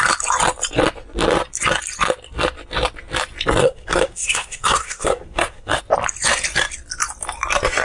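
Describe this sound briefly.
Ice cubes crunched and chewed close to a lapel microphone.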